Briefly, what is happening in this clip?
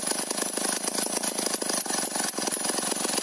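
STIHL 070 two-stroke chainsaw idling steadily, with a fast, even pulsing and no revving.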